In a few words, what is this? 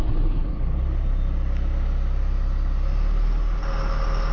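tractor engine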